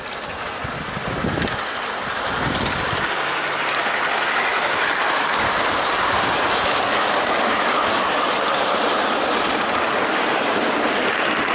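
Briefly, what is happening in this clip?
Aster live-steam gauge 1 model of a BR Standard Class 5 locomotive running with coaches.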